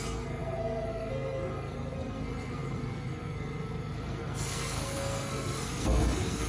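New York City subway trains of R46 cars running in an underground station, a steady low rumble. A steady hiss comes in suddenly about four seconds in, and there is a short, loud low thump near the end.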